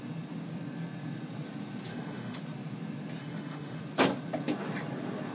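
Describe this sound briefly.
Stockholm C20 metro train running, a steady low rumble.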